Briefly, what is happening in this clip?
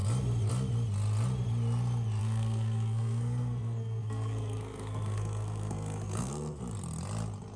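1963 Austin-Healey Sprite's engine running loud as the car drives.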